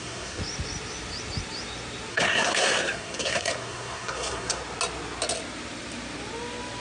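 Steel dishes and utensils clinking and clattering as they are handled in a wire dish rack. A quick run of knocks comes about two and a half seconds in, followed by a few lighter single clinks.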